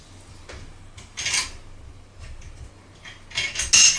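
Small plastic-and-metal clicks and a brief scraping rub as a part is handled and fitted at the top bar of a 3D printer's frame. Near the end a loud run of rapid, sharp hits starts.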